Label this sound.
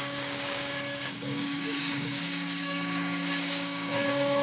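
CNC router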